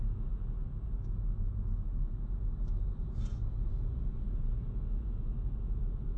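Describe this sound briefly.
Road and engine noise inside a moving car, picked up by a dashboard camera's microphone.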